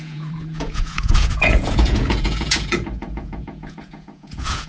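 Metal clinks and knocks as the flywheel magneto rotor of a Yamaha Slider scooter engine is pulled off the crankshaft by hand, followed by a quick run of light clicks, about eight a second. The rotor comes off without a puller because its crankshaft key has sheared.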